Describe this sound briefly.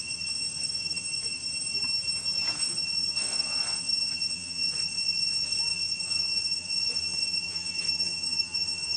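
A steady, high-pitched whine that holds one pitch and never changes, over a low background rumble.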